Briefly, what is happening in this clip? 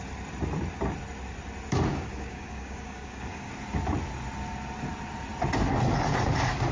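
A Mack garbage truck with a McNeilus rear loader running while the hopper is loaded and packed, its engine and hydraulics working steadily. Several sharp bangs come at irregular moments, with swells of noise between them.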